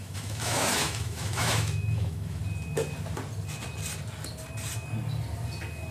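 Thin plastic bag rustling and crinkling in a few short bursts, with small clicks, as the bag is twisted and tied shut.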